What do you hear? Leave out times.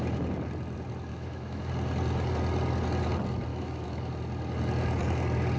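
Vintage International Harvester four-cylinder tractor engine running steadily as the tractor drives along, heard from the driver's seat.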